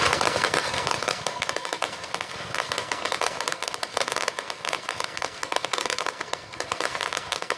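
Fireworks bursting into crackling stars: a loud bang at the start, then a dense, rapid crackle of many small pops that keeps on throughout.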